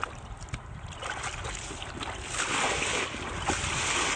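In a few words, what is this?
water splashing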